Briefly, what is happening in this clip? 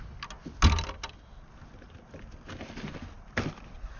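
Knocks, clunks and clicks of a bass boat's deck storage hatch being opened and shut and gear handled inside it.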